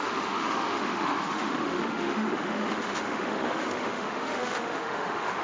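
Steady rushing of river water around an aluminium drift boat under oars, with a few faint clicks.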